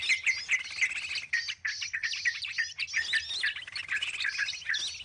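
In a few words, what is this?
birds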